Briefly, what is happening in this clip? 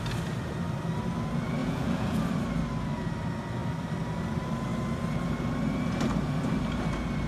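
Natural-gas front-load garbage truck running.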